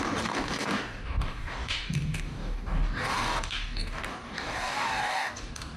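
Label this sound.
hand tools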